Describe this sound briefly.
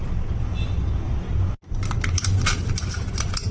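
Toothbrush and scouring pad scrubbing a kitchen chimney's wet filter parts, a clear plastic panel over a stainless-steel baffle filter: quick, irregular scratchy strokes.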